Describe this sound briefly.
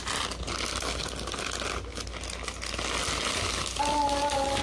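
Plastic poly mailer bag being pulled open by hand and its contents drawn out: a continuous run of thin-plastic crinkling and rustling.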